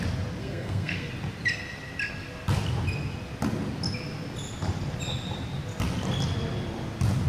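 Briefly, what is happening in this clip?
Volleyball rally: the ball struck by hands and forearms in a string of sharp slaps and thuds, with sneakers squeaking on the court floor.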